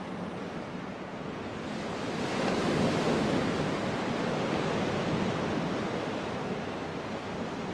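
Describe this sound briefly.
Sea surf washing onto a beach: a steady wash of water.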